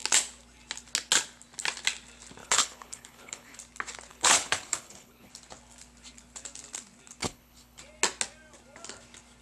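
Plastic blister packaging of a Pokémon Dragons Vault set crinkling and crackling in irregular bursts as it is pulled apart and opened by hand.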